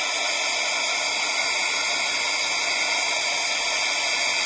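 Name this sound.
heat gun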